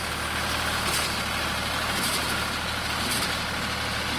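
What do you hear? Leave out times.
Tractor engine running steadily under load as it pulls a Case 230 small square baler baling hay.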